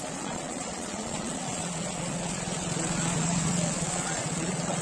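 Small motorcycle engine running as the bike rides through floodwater on a road, its hum growing louder about three and a half seconds in as it passes, over a steady hiss of water splashing.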